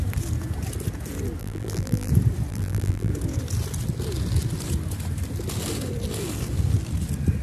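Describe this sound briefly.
A flock of feral rock pigeons cooing, several birds overlapping in a continuous run of low coos that rise and fall.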